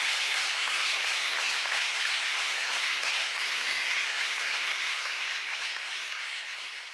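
Concert audience applauding, fading out gradually over the last few seconds.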